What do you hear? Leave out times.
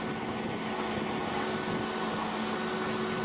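Toro Groundmaster 4100D mower's Kubota four-cylinder engine running steadily.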